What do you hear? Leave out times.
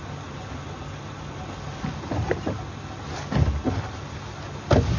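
Irregular thumps, knocks and rustling of a man clambering out of a car trunk, his body and boots bumping the trunk's sheet metal, over a steady low hum.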